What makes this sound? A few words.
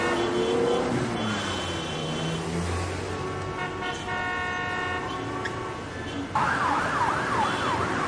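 siren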